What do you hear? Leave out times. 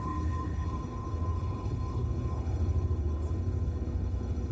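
A short descending chime of pitched notes.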